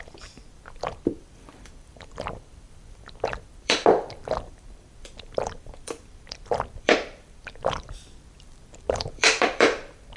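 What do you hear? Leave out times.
Someone drinking water from a plastic bottle in long gulps: a string of short, irregular swallowing sounds.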